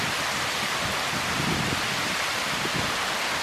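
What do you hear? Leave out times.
Steady rushing of a forest stream.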